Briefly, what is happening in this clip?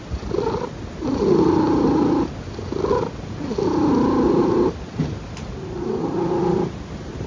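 Domestic cat purring close up, quietly, the purr swelling and easing with its breathing.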